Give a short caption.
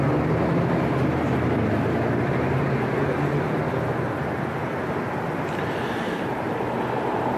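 Steady vehicle and traffic noise.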